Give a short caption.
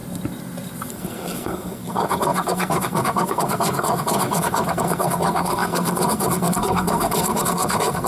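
A coin scratching the coating off a paper scratch card in rapid, repeated strokes.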